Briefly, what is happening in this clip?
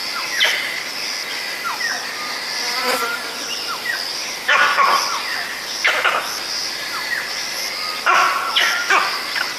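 Vervet monkey giving leopard alarm calls, mainly one monkey.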